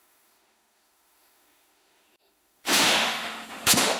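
.30-06 rifle fired once near the end: a very loud sharp shot with a long decaying tail, followed about a second later by a second sharp bang.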